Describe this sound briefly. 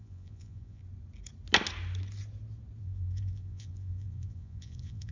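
Light handling clicks of a screwdriver on a metal workbench.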